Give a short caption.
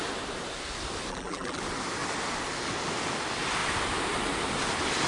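Small ocean waves breaking and washing up the sand.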